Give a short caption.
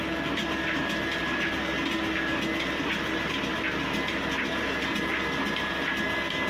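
A 26 hp Hussain Company 'kala' stationary diesel engine running steadily, with a fast, even mechanical clatter over a constant hum.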